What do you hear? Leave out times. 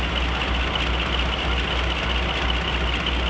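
Class 42 Warship diesel-hydraulic locomotive D821's Maybach V12 diesel engines idling while the locomotive stands.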